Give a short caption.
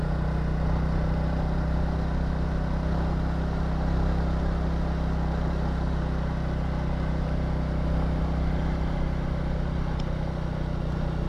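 Motor scooter engine running steadily under load, climbing a long steep hill.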